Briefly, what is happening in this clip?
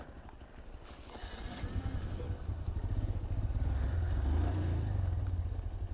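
Honda Livo motorcycle's 110 cc single-cylinder engine as the bike pulls away and rides off.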